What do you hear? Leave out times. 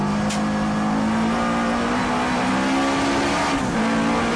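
Alfa Romeo Alfasud Sprint's flat-four engine under hard acceleration on track, heard from inside the cabin.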